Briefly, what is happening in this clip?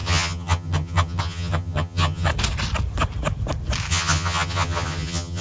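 A small knife blade scraping soil and debris off the stem of a freshly picked bolete mushroom, in many short strokes in quick succession.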